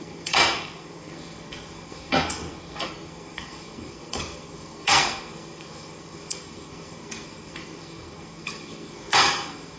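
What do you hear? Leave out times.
A cooking utensil clacking against a frying pan while shredded pork floss is stirred.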